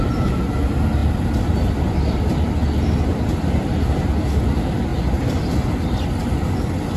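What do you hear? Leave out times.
Subway train running along a steel elevated structure and moving away: a steady low rumble.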